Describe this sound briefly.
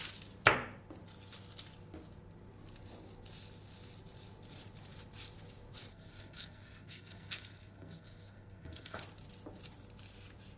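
Scissors cutting through thin tracing paper: a run of irregular snips and paper rustles.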